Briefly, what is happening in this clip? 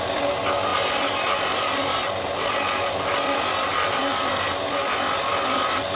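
Benchtop disc sander running steadily while a dark wood ring blank is pressed against the spinning sanding disc to shape the outside of the ring; the scratchy sanding swells and eases as the piece is pressed on and turned.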